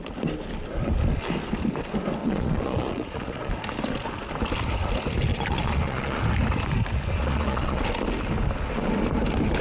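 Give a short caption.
Mountain bike rolling fast down rocky, rooty dirt singletrack: a steady rush of tyre noise broken by frequent short clicks and rattles as the bike goes over roots and rocks.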